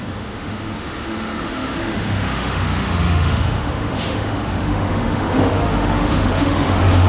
Villavicencio, Meta, Colombia - Hora de Almuerzo en casa de Doña Ángela
La hora de almuerzo en casa de Doña Ángela.